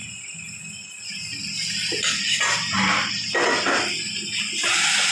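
A spoon knocking and scraping against a steel pot as ginger-garlic paste is added to frying onion-tomato masala, five or six knocks in the middle. Then, about four and a half seconds in, a steady sizzle sets in as the paste starts to fry.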